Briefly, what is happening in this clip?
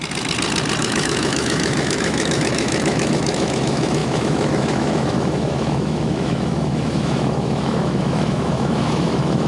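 Pratt & Whitney R-1340 nine-cylinder radial engines of North American Harvard (T-6/SNJ) trainers running steadily on the ground, the nearest propeller spinning.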